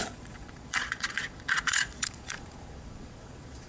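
Batteries and a small plastic device being handled as the batteries are fitted into its battery compartment: a quick run of light, sharp clicks and taps in the first two and a half seconds, then quiet.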